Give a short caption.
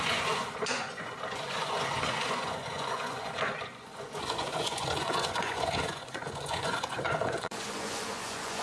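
Hand-cranked rotary drum grater grinding nuts into a bowl: a continuous rasping whir as the handle turns, with a few brief breaks in the cranking.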